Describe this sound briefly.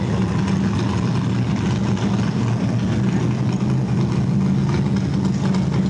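A steady, unchanging low mechanical drone.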